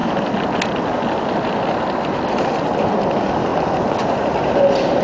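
An electric street tram approaching on its tracks: a steady running noise that grows a little louder toward the end, with a faint whine coming in near the end.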